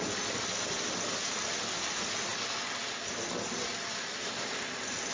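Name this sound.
vacuum cleaner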